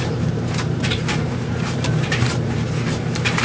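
A spoon stirring stiff cookie dough in a bowl: a string of short scrapes and clicks, with a sharper knock near the end, over a steady low hum.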